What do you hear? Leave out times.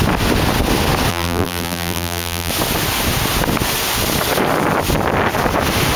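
Strong wind buffeting the microphone over lake waves breaking and washing against breakwater boulders, a steady rushing noise.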